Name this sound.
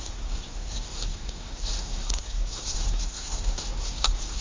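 rustling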